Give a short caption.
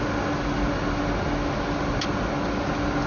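Steady airliner flight-deck noise on the ground after landing: a constant hum of engines and air conditioning with one steady low tone.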